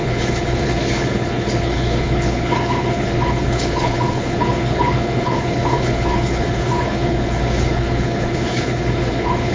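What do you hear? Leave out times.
Steady machine hum with a low rumble and several constant tones.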